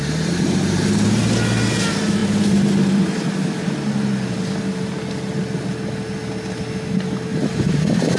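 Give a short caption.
Jeep engine running under load in deep snow, its pitch rising and falling as the driver works the throttle.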